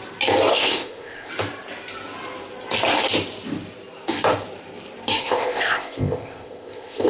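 Metal spatula scraping and knocking against a large aluminium kadai as grated carrots cooking with sugar are stirred, in uneven strokes about once a second.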